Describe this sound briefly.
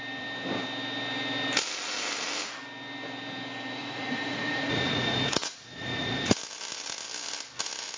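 MIG welder arc welding steel in a series of bursts.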